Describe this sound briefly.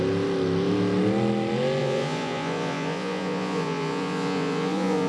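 Mini rod pulling tractor's engine at full throttle under load as it pulls the sled. Its pitch climbs steadily and wavers more and more.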